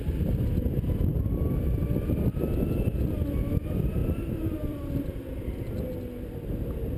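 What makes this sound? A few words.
wind noise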